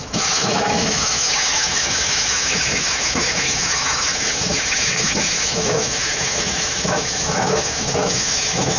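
A handheld sink spray nozzle on its jet setting, turned down a little, blasting water onto a plant's root ball to wash sphagnum moss out of the roots. It makes a steady rush of water that starts about half a second in.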